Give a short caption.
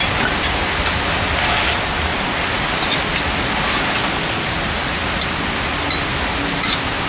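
Steady outdoor background hiss.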